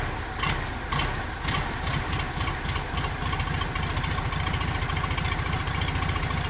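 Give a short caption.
Volkswagen Beetle's air-cooled flat-four running after its first start in a year and a half. It runs at a raised speed.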